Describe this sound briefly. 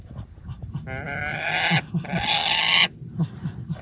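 Bird calls.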